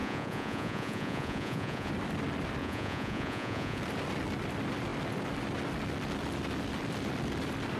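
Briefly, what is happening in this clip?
Bajaj Pulsar 220 motorcycle's single-cylinder engine holding a steady cruising speed, with a steady hum, under heavy wind noise on the handlebar-mounted phone's microphone.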